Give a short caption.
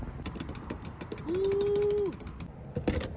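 Gas pump dispensing fuel through a nozzle into a car's filler neck.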